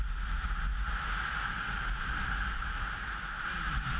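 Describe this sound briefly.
Steady wind rush and buffeting on the microphone of a camera carried by a downhill skier, over the hiss of skis sliding on snow.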